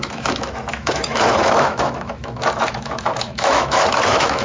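Clear plastic blister packaging crackling and clicking as hands flex and pull at the tray to free the accessories, in irregular bursts of crinkles, loudest about one and a half seconds in and again near the end.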